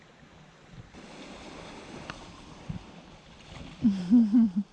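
Steady rush of wind and surf, with a couple of small knocks. About four seconds in, a person gives a short, loud hum whose pitch wavers up and down, while drinking fresh coconut milk from the shell.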